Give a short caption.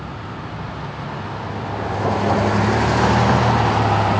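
A car driving past.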